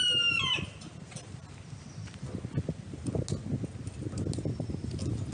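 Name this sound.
rooster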